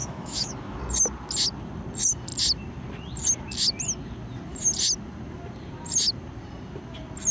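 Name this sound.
house sparrow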